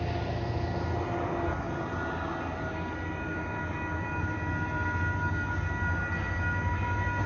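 Metro-North Brookville BL20GH diesel locomotive pulling a train away from a station, a steady low rumble. Several steady high ringing tones run alongside and stop near the end.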